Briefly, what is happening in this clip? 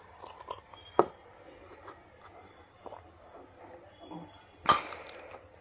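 Slate pencil being chewed and crunched between the teeth: scattered crisp crunches and clicks.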